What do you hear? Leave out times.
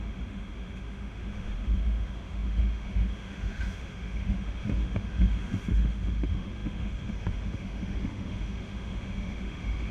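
Motorcycle on the move: its engine running steadily under heavy wind rumble on the action camera's microphone.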